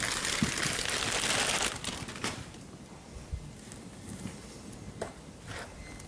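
A crinkling, crackling rustle of dry sphagnum moss and its plastic bag being handled for about two seconds, as a handful of moss is taken out. After that come only soft, scattered rustles and small ticks as the moss is pressed in around the roots.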